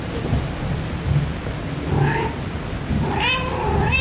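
Kitten mewing faintly: three short, high, arching mews in the second half.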